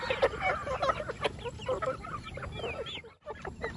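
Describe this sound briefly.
A flock of mixed-breed native chickens clucking as they crowd in to be fed, many short calls overlapping.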